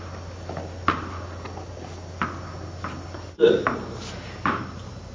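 Tennis ball bouncing on hard floor and stair treads: single knocks about a second apart, each with a short echo, over a steady low hum that stops a little past halfway.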